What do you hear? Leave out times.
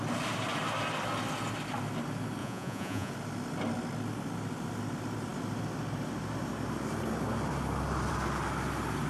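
Wheeled excavator's diesel engine running steadily while its grab bucket handles locomotive coal, with several bursts of coal rattling and scraping as the grab dumps and digs.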